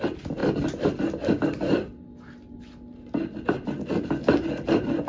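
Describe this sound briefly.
A stone metate and its stone roller grinding wet, boiled tomato, chile, onion, garlic and cilantro into salsa: stone rasping over stone in rapid back-and-forth strokes.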